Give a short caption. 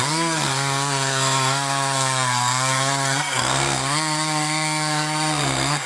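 Chainsaw running hard while ripping lengthwise along a cedar log slab, its engine pitch repeatedly sagging as the chain bogs in the cut and climbing back as the load eases.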